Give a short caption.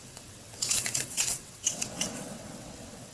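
Light plastic clicks and taps from a plastic toy caliper and toy bolt being handled and fitted together.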